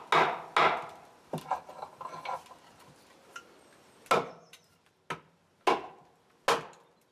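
Wooden club striking the back of a froe blade, driving it down into a birch log to rive off a board. A quick run of about five sharp blows, a few lighter knocks, then single heavier blows about a second apart.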